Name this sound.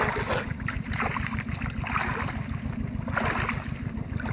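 water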